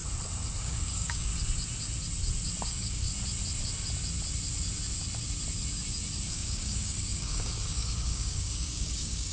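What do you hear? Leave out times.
Cicadas singing in a steady, high-pitched summer chorus.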